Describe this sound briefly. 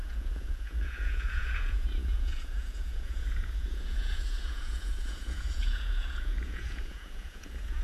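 Wind buffeting a moving camera's microphone as it slides down a snowy slope, a steady low rumble over the hiss of sliding on packed snow.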